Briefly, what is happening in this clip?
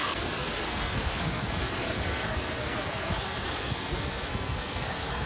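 Waterfall pouring through a narrow rock gorge, a steady rush of falling water.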